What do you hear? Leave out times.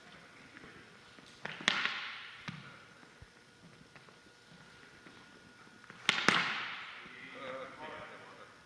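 Longswords clashing in sparring.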